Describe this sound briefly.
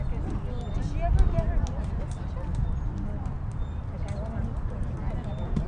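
Distant, indistinct voices of players and spectators around an outdoor soccer field, too far off to make out words, over a constant low rumble.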